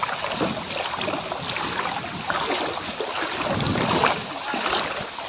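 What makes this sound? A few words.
water sloshing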